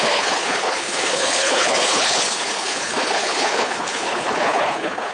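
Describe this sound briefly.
E3-series and E5-series Shinkansen pulling out of the station together and gathering speed past the platform: steady rolling noise.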